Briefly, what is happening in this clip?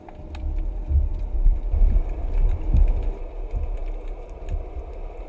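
Underwater ambience: scattered sharp clicks over a low rumble of moving water.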